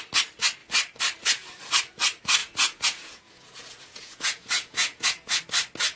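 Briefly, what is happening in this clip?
Folded sandpaper rubbed back and forth by hand over a pink ball-jointed-doll leg core.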